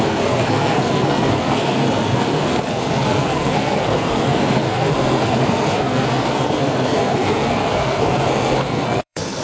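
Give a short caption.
Small waterfall splashing into a rocky stream pool, a steady rush of water.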